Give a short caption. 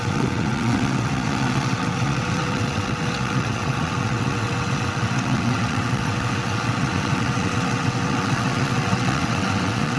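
Crane truck's diesel engine running steadily, with a constant whine over the engine noise.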